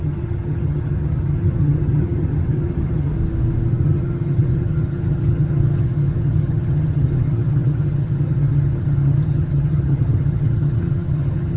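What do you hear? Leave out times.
Cabin noise inside a Boeing 777-200 taxiing after landing: a steady engine drone with a low hum.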